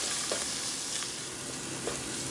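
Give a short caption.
Curry paste sizzling as it fries in oil in a pot, stirred with a wooden spoon.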